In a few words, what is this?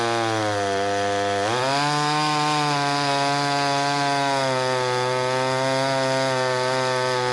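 chainsaw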